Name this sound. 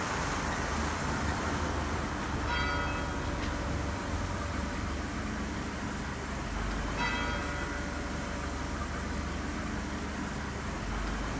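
bell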